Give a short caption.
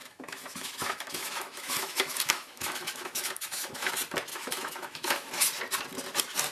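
Styrofoam packing pieces rubbing and scraping against each other as they are handled and pulled out of the box, in a dense run of irregular scratchy strokes, while a coiled power cord is lifted from its recess in the foam.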